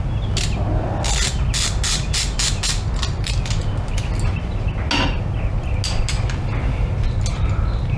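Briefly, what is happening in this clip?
Socket ratchet clicking in short runs as bolts are undone on an ATV engine's cylinder head, with scattered clinks and taps of tools on metal.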